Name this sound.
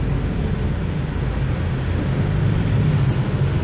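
car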